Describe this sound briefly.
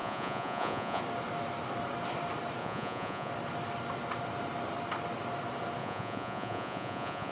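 Inside an electric commuter train, the train runs with a steady rumble and a constant hum.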